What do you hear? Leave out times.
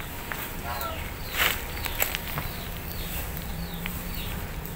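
Garden ambience.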